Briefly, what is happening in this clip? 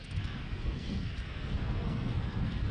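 Wind buffeting the camera's microphone: a heavy, uneven low rumble that swells and dips.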